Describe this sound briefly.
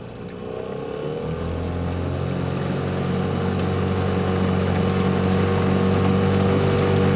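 Outboard motor on a small aluminium fishing boat, fading in from silence.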